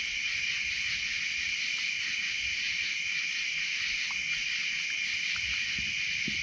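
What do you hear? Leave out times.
A steady night-time insect chorus of high, even trilling fills the background.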